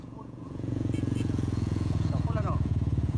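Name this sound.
motorcycle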